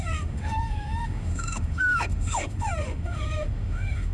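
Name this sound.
dog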